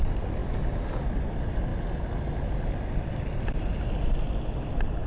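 Wind buffeting an action camera's microphone: a loud low rumble that rises and falls unevenly.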